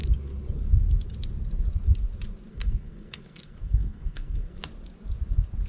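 Small wood campfire crackling, with scattered sharp pops and ticks at irregular intervals over a low rumble.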